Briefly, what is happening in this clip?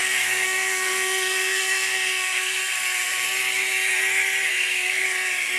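Electric motor and gear train of a 1960s Lindberg HO switcher locomotive running hard, a steady whine with a harsh, drill-like grinding noise over it: the motor's bearings are worn out.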